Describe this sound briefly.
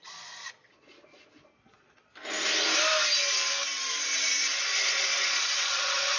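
Cordless drill driving screws into wood in about a dozen short bursts, each spinning up briefly.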